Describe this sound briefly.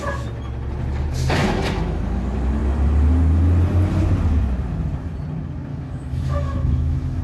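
Natural-gas Autocar WX garbage truck with an automated side-loader arm.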